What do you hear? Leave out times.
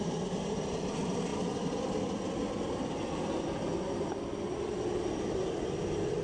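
Air Tractor AT-502XP's Pratt & Whitney PT6A turboprop running steadily on the ground, a loud engine sound with a high turbine whine.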